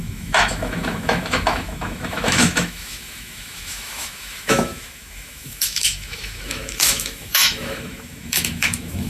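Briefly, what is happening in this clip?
Scattered sharp clicks and taps of craft tools and paper being handled on a glass-topped cutting mat.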